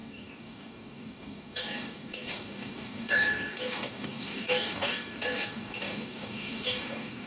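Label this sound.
frying food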